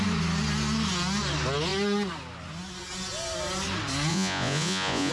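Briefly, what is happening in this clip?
Dirt bike engines revving, their pitch rising and falling again and again as the throttle is worked on a climbing trail.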